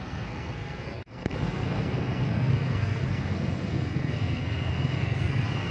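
Motorcycle and scooter engines running slowly and idling in stop-and-go traffic, a steady engine hum under road noise. The sound cuts out for a moment about a second in, and a faint high whine comes in about two-thirds of the way through.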